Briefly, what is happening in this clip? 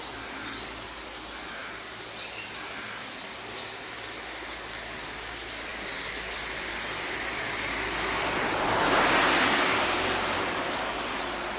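Outdoor ambience of small birds chirping in quick runs of short high notes over a steady low rumble.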